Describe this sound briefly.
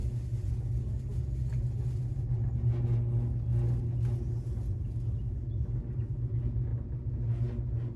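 Steady low rumble and hum inside the cabin of the Yoshino aerial ropeway gondola as it travels along its cable.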